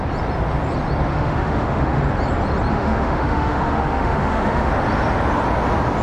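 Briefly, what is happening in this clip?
Diesel shuttle buses driving past and pulling away, a steady mix of engine and road noise, with engine tones rising and fading as each bus goes by.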